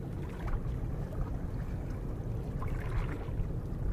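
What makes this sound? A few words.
waves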